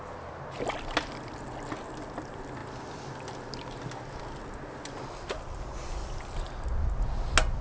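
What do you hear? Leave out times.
Meat broth boiling and sloshing in a large cauldron as a ladle stirs it, with a few sharp clinks and knocks.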